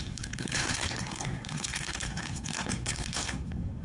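Foil wrapper of an Upper Deck MVP hockey card pack being torn open and crinkled by hand. The crinkling starts about half a second in, peaks around one second and again near three seconds, and stops about three and a half seconds in.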